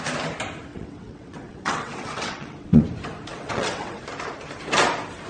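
A string of knocks, bumps and scuffling sounds, with the sharpest thump about two and a half seconds in.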